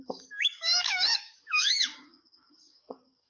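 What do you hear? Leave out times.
Male Indian ringneck parakeet calling.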